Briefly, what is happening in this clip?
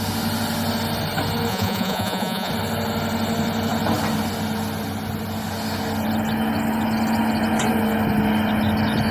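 Hitachi hydraulic excavator's diesel engine running with a steady drone that swells and eases as the boom and bucket work, with a few sharp knocks.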